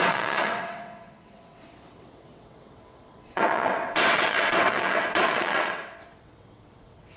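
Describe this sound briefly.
Metal striking and clanking on the steel loader arm of a Gehl 5625SX skid steer as it is clamped and aligned.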